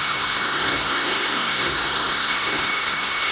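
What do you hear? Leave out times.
NSWGR D59 class steam locomotive 5917 moving slowly off, with steam hissing from beside its cylinders.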